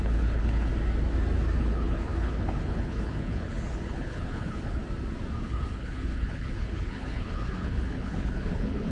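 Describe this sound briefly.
Outdoor city ambience: a steady low rumble, with faint distant voices now and then.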